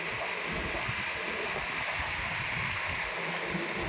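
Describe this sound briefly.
Steady hiss of background noise, with soft low bumps as a plastic selfie-stick tripod is handled.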